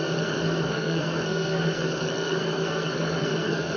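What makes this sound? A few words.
hum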